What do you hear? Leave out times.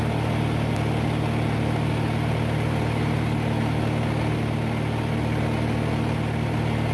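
Steady drone of an aircraft's engines heard inside the cabin in flight: a deep, even hum made of several held tones that does not change.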